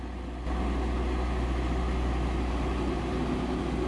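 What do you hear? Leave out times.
Mitsubishi Fuso light truck's diesel engine pulling uphill, a steady low hum that grows louder as the truck approaches, with a few sudden jumps in level.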